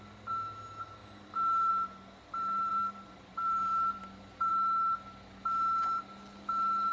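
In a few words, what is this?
garbage truck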